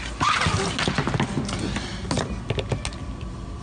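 Handling noises from a power cord and its plug being fitted to a wall outlet: a brief brush of movement, then a scatter of light clicks and knocks.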